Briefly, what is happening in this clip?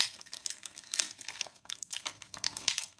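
Clear plastic parts bag crinkling on and off as hands handle it and take small toy-block pieces out.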